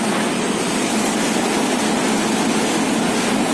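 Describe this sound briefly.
Kraft-paper dunnage air bag hot-melt making machine running, a loud, steady mechanical noise of its motors and conveyor belts that never changes.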